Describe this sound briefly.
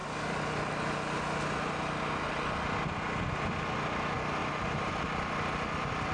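A small engine running steadily.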